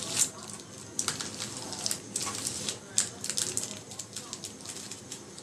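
Thin polythene sheet crinkling and clicking as fingers fold and press it tightly around a roll of sweet: quiet, irregular light crackles, a few each second.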